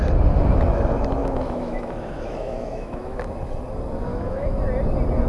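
Small motorbikes riding along a paved path, their motors giving a faint hum that slowly rises in pitch, under steady wind rumble on the microphone. A short laugh comes right at the start.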